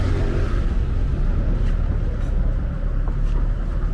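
City street traffic: cars running past with a steady low rumble.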